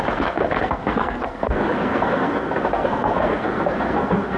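Horses' hoofbeats on a dirt street as a group of riders rein in: a dense clatter of hooves for about the first second and a half, then only scattered steps over the hiss of an old film soundtrack.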